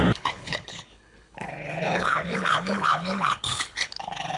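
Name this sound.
dog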